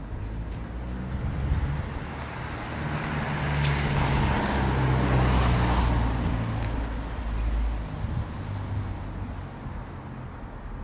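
A motor vehicle passing by: a low engine rumble and a hiss that swell to a peak about halfway through, then fade away.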